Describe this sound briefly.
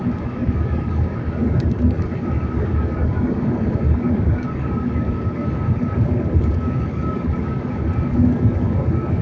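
Steady low road rumble inside the cabin of a car cruising at highway speed: tyres on concrete pavement and the engine running, with a faint steady high whine over it.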